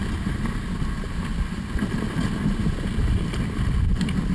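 Dog sled running on a groomed snow trail: an uneven low rumble from the runners with wind on the microphone, and a thump about four seconds in.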